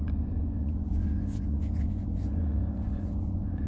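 Steady low rumble of wind buffeting the camera microphone, with a few faint light clicks.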